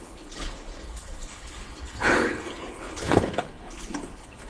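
Footsteps and movement on a wet floor, with two short splashy scuffs, about one and a half and three seconds in.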